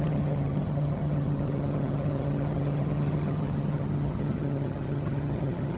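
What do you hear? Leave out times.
Cessna 172's piston engine and propeller droning steadily in flight.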